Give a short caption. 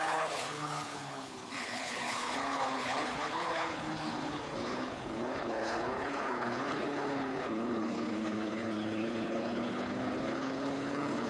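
Off-road race buggies' engines running hard, their pitch rising and falling as they accelerate and lift off around the circuit, with several engines overlapping.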